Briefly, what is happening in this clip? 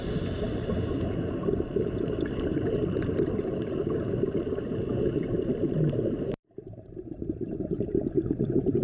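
Steady muffled underwater water noise picked up through a GoPro's waterproof case, mostly a low rumble.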